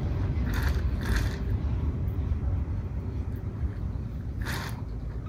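Fingers smoothing and pressing a thin coil of soft clay into the rim of a hand-built cup: a few short, soft rubbing sounds over a low steady background rumble.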